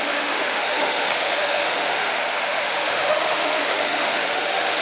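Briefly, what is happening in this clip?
Miele Silverstar S280i canister vacuum cleaner, a 1200 W model, being switched on after a few short knocks of handling.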